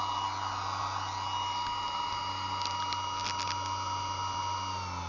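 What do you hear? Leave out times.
3D-printed ten-bladed centrifugal blower fan and its 18-volt DC motor running with a steady whine and low hum.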